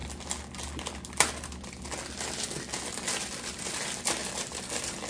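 Crinkly plastic candy wrapper being crumpled and pulled open by hand around a lollipop, in a run of crackles with one sharp snap about a second in.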